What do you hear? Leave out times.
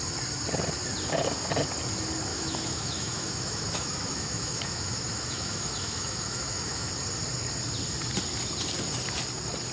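Steady high-pitched insect chorus, crickets or cicadas, droning without a break.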